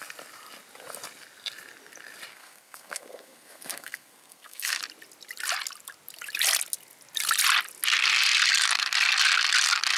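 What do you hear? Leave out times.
Water sloshing and splashing as hands rinse a heap of pearls in an open freshwater mussel shell held in shallow water.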